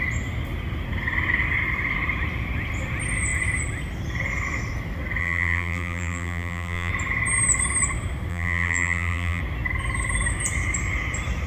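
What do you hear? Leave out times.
A chorus of frogs calling.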